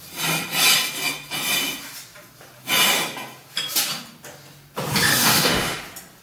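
Hydraulic floor jack being worked by its long handle under a car's front end: a run of uneven scraping, rasping strokes, the longest and loudest about four and a half seconds in.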